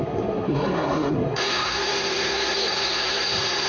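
Small quadcopter drone hovering, its propellers making a steady whine with a hiss, which cuts in suddenly about one and a half seconds in.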